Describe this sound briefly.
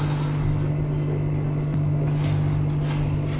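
Dry, broken instant noodles being stirred and pushed around a nonstick pan with a silicone spatula as they dry-roast: faint, irregular scratchy rustles over a steady low hum.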